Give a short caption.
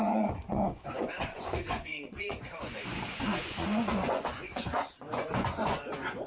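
A dog growling in play as it tussles with a chew treat and paws and digs at a rug, with television voices talking underneath.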